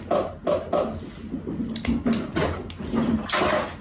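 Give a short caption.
Cooked crab shell being picked apart by hand.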